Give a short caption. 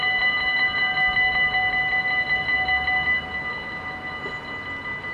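Dutch level-crossing warning bells ringing continuously as the crossing activates and the barriers come down: a loud, steady ringing made of several fixed tones.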